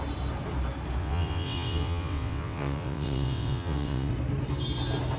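Road vehicle running with a steady low rumble amid traffic, with several short high-pitched horn toots coming and going.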